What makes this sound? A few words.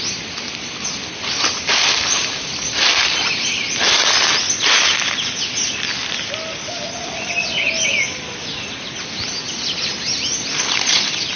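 footsteps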